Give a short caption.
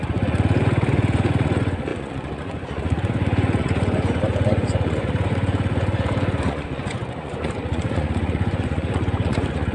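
Vehicle engine running under way on a rough dirt road.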